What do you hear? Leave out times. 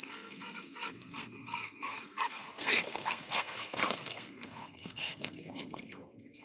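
Two mastiff-type dogs play-fighting, with dog vocalizing mixed with dense scuffling of paws in dirt and dry brush.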